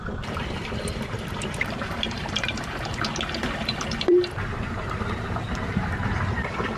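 Hot cooking oil in a wok crackling and spitting with many small pops over a steady hiss. A single sharp metallic clank with a short ring about four seconds in.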